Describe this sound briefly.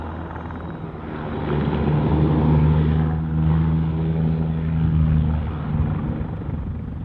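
Eurocopter Tiger ARH attack helicopter in display flight, the steady thrum of its rotors and twin turboshaft engines swelling and fading as it manoeuvres.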